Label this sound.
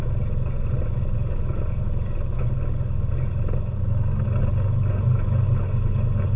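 ATV engine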